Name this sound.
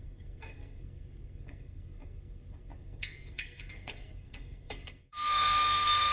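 air ratchet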